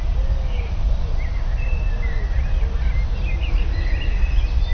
07:00 Berlin, Buch, Mittelbruch / Torfstich 1
19 June, 07:00